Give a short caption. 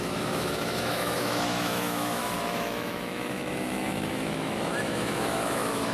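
Several vintage racing go-karts with flathead single-cylinder four-stroke engines running at race speed, more than one engine at once, their pitch rising and falling as the karts pass and work through the corners.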